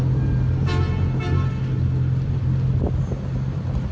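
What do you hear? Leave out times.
Outboard motor of a Yamaha 190 FSH center-console fishing boat running steadily with a low hum.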